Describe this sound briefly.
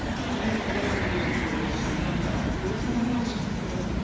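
Busy city road traffic: city buses and cars driving through a bus lane, a steady low engine and tyre rumble.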